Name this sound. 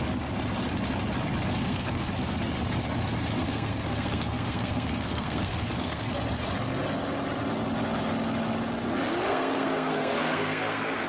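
car engine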